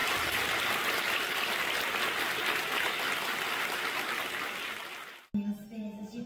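Audience in a hall applauding, an even clapping that eases slightly and then cuts off abruptly about five seconds in.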